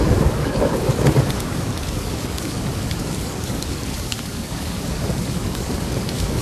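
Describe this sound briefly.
Steady rain with thunder.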